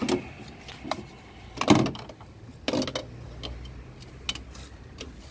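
A series of separate knocks and clicks from handling gear around a car, about half a dozen in all, the loudest a little over one and a half seconds in.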